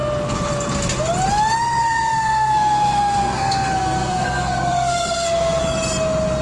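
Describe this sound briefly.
Fire engine siren heard from inside the cab.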